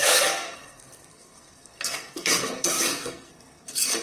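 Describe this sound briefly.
A metal spoon clinking and scraping against a frying pan while stirring a thick curry.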